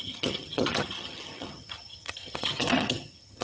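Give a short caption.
Pliers working a thin strip of aluminium soda can: irregular sharp clicks and taps of the steel jaws and the sheet metal, with short rustling between them.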